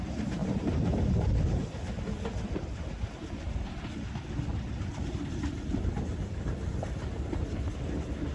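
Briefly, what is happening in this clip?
Steam-hauled train behind BR Standard Class 5 4-6-0 'Camelot' running at speed, heard from an open carriage window just behind the tender: wheels clattering over the track with wind buffeting the microphone.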